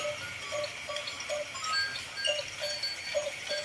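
Animals calling: a run of short, evenly pitched calls, two or three a second with a pause around the middle, and faint high chirps above them.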